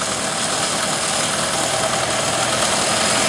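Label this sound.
car engine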